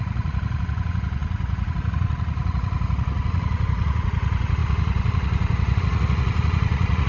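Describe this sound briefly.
Honda Rebel 1100 DCT's parallel-twin engine idling steadily.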